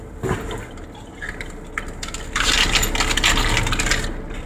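A hand rummaging in a handbag: a quick run of small metallic clinks and jingles, starting about halfway through.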